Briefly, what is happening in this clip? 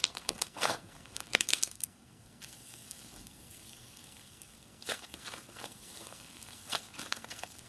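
Sheets of silver foil paper packed into a thick cloud-cream slime crinkling and crackling as hands squeeze, fold and press it. Irregular sharp crackles come in clusters throughout.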